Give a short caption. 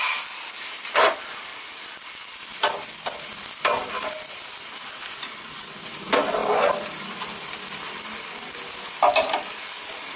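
Paratha frying in oil in a nonstick frying pan.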